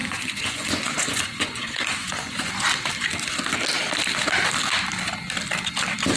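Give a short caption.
Paper and plastic packaging crinkling and crackling as it is handled and unwrapped.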